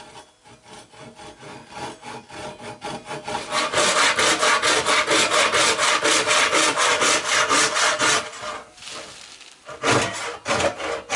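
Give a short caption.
Handsaw cutting through a walnut chair leg in rapid back-and-forth strokes.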